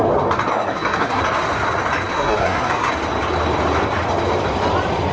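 Big Thunder Mountain Railroad mine-train roller coaster running along its track: a steady rumble and clatter from the cars and wheels.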